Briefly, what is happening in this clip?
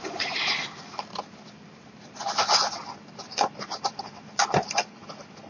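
Pink cardstock rustling and scraping in short spells as box flaps are folded and tucked inside.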